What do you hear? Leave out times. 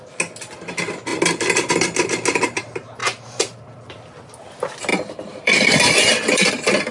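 Stainless steel rotisserie parts clinking and tapping as a wing nut is turned and a bracket fitted onto an upright stand post.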